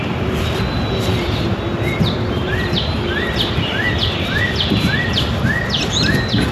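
A bird singing faintly, repeating a quick two-part phrase, a short rising note then a higher falling note, just under twice a second for several seconds, starting about one and a half seconds in. Steady outdoor background noise lies beneath it.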